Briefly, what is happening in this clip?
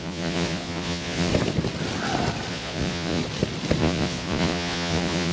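Storm-force gusting wind buffeting a small tent, the fabric flapping and rattling without pause, with heavy wind noise on the microphone.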